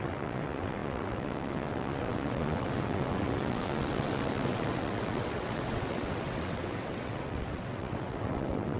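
Small ocean waves breaking and washing up a sandy beach: a steady rushing hiss of surf that swells a little in the middle.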